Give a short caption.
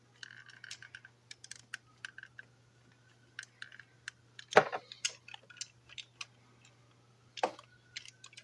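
Small plastic and metal parts of a toy train engine being handled and taken apart on a desk: scattered clicks and taps.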